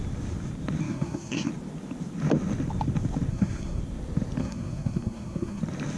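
A hooked redfish splashing and knocking against the side of a plastic kayak while held by a lip-gripper, in irregular knocks and clatter with one sharp knock about two and a half seconds in, over a steady low rumble.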